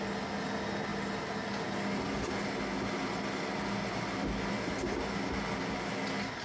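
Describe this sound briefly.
Electric stand mixer running at a steady speed, its beater working a wet batter of butter, sugar, eggs and vanilla in a stainless steel bowl.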